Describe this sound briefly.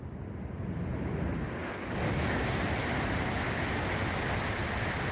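E5-series Shinkansen passing through the station at high speed.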